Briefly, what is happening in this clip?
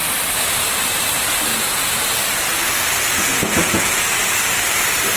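Steady rush of whitewater: river water pouring over a broken stone weir and through rocky rapids, a constant even roar-free hiss with no breaks.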